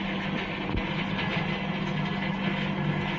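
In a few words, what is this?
butter lump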